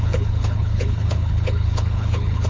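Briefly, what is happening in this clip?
Truck engine idling steadily, heard from inside the cab.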